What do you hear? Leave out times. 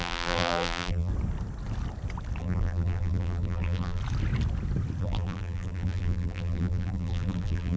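Wind buffeting the microphone.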